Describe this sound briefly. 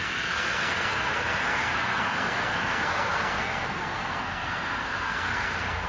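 Road traffic noise.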